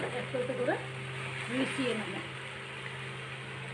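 Raw mango pieces sizzling in oil in a large metal kadai while a metal spatula slowly turns them, over a steady low hum.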